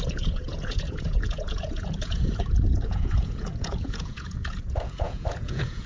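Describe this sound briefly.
Water poured from a plastic jerrycan into a kettle, trickling and splashing steadily.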